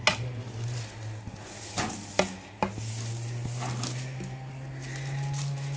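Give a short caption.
Scuffing on landscaping gravel and rocks.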